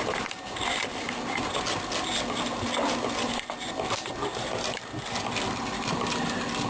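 Meccano Stirling engine running, its metal gears, linkages and chain drive to a Ferris wheel making a continuous clatter of small ticks.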